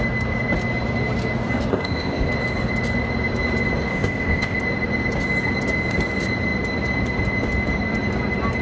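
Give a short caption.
Narrow-gauge passenger train's wheels squealing steadily against the rail as it rounds a tight curve, a single sustained high tone over the low rumble of the running cars.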